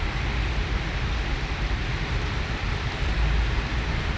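Steady rain falling over rooftops and streets, an even hiss with a low rumble underneath.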